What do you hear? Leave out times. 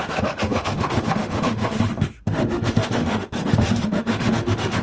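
Abrasive scraping and rubbing on the car's sheet-metal fender, as in sanding or filing it during rust repair.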